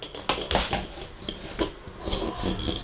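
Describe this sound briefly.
Handling noise from a camera being adjusted: scattered small clicks and knocks.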